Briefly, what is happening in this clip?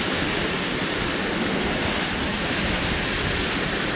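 Locomotive-hauled passenger train passing close by.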